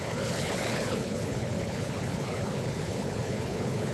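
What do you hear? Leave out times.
Steady rushing of a creek and small waterfall.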